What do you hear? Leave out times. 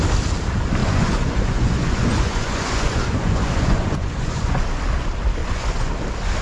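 Wind buffeting a GoPro's microphone while windsurfing, over rushing and splashing water from the board and the surf. The rumble and hiss rise and fall unevenly.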